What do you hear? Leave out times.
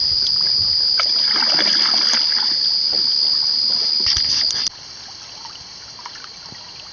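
Kayak paddles dipping and splashing in a river.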